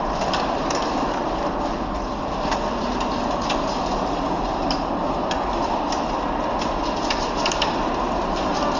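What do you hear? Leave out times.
Scattered sharp cracks and snaps of airsoft gunfire and BBs striking wooden pallets, over a steady background din.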